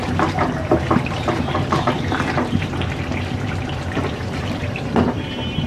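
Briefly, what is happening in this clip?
Beef curry simmering in its own juices in a pan, a steady bubbling hiss, with a wooden spatula stirring the meat and knocking against the pan a few times. The meat is at the stage of cooking down over medium-low heat until tender.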